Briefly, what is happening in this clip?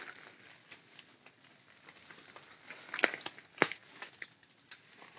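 Footsteps crunching and rustling through dry leaf litter and undergrowth: scattered light crackles.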